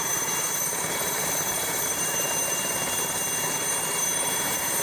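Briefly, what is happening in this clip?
Alouette III helicopter on the ground with its turbine engine running and rotors turning. A loud, steady rushing noise with several high, steady whining tones held throughout.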